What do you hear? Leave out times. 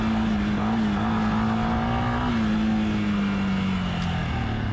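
A vehicle engine running under load on an unpaved forest road, its revs rising and falling.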